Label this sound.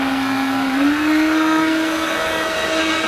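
vacuum cleaner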